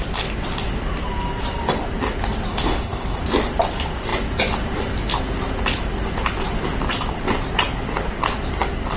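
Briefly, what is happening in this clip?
Crisp, flaky aloo patty being bitten and chewed.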